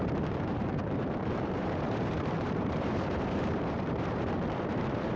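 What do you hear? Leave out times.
Steady wind rush buffeting the microphone on a moving Barako motorcycle, with the bike's running and road noise blended in, no single engine note standing out.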